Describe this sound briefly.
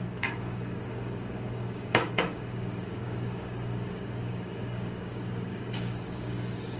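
Steel spatulas tapping, chopping and scraping on a rolled-ice-cream cold plate as they work soft chocolate dessert, in irregular sharp clicks with a steady low hum underneath.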